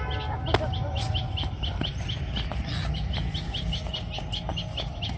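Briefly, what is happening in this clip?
Small birds chirping in quick, irregular high chirps.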